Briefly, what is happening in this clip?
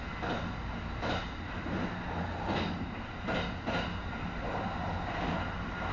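Kintetsu 23000 series Ise-Shima Liner limited express running at speed, heard from inside the train.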